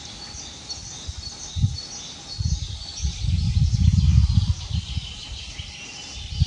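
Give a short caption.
Several small birds singing, with short high chirps throughout.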